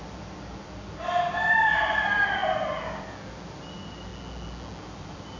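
A rooster crowing once, a call about two seconds long whose pitch slides down at the end, over a low steady background hum.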